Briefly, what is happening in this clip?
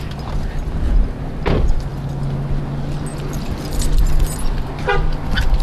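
Pickup truck door being opened.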